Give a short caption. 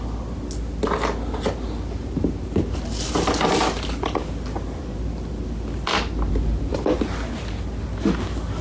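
Intermittent rustling and crinkling of cardboard and paper packaging being handled, with scattered light clicks and knocks.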